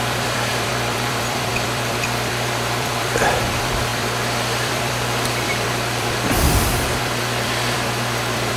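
Metal lathe running at a steady speed with a constant hum while a parting blade takes a light cut on the end of the spinning steel part, lubricated with cutting oil. A brief louder swell about six and a half seconds in.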